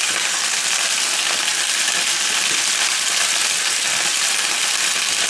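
Rolled beef slices sizzling as they fry in a pan: a steady crackling hiss. A brief knock sounds near the end.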